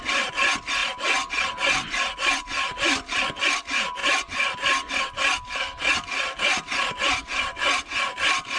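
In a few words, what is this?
hand saw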